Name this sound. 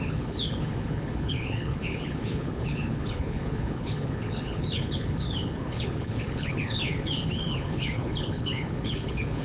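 birds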